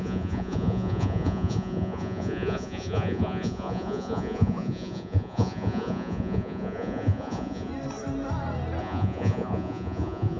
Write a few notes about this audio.
strange yoga dance instructor during the opening of formerly tempelhof airport for public, the city, the country & me: may 8, 2010